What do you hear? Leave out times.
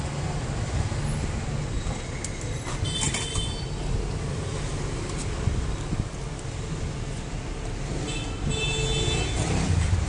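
Steady road traffic noise, vehicles running past.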